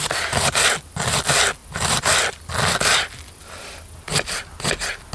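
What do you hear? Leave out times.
Kitchen knife shredding a head of white cabbage on a wooden cutting board: crisp crunching slices, each marked by a sharp knock of the blade on the board, in irregular runs with short pauses.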